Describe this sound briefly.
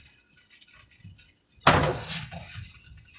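Kitchen utensil scraping and knocking against a frying pan while pancakes are cooked, in several separate bursts with quiet gaps between.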